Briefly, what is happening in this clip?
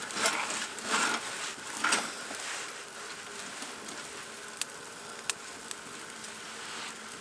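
Small twigs being handled and fed into a small wood-burning tent stove through its door.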